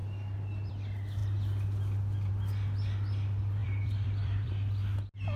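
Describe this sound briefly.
Birds chirping in short, scattered calls over a steady low hum.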